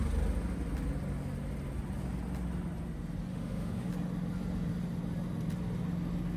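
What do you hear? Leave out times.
A car engine running, a steady low rumble whose pitch shifts a little now and then.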